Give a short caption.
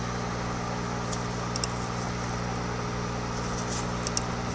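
Scattered light clicks and scrapes of a hand tool and gloved fingers on a fitting in a Suzuki Ignis transmission case, over a steady low hum.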